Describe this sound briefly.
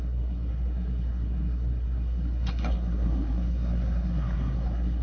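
Diesel engine of a tracked excavator running with a deep, steady drone while the machine moves, with sharp clanks and knocks from the tracks and steelwork and a whine from the hydraulics.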